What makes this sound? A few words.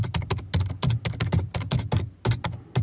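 keyboard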